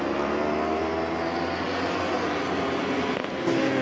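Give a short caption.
Racing motorcycle engines at high revs, their pitch rising and falling as the bikes accelerate, brake and pass. Several clips are spliced together, so the engine sound changes abruptly a few times.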